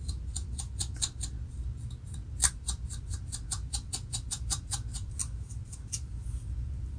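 Fine-toothed comb scratching a dry, flaky scalp between locs to lift dandruff: a run of quick, sharp scrapes at about four a second, the loudest about two seconds in, stopping near the end.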